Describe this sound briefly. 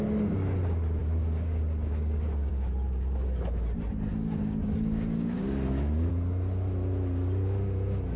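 Can-Am Maverick XRC 1000 side-by-side's V-twin engine running under load.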